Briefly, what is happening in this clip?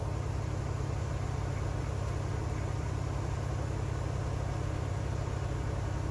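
Caterpillar C15 diesel engine of a Peterbilt 389 running steadily at highway cruising speed, heard from inside the cab along with road noise; a low, even drone with no change in pitch or level.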